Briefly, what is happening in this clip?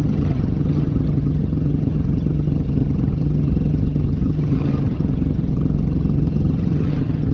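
ATV engine idling steadily close to the microphone.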